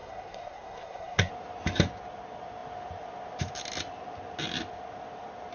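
Nylon cable tie being pulled tight around a metal TV wall mount bracket: two sharp clicks about a second and a half and one and a half seconds in, then two short rasping zips as the tie's teeth ratchet through its head.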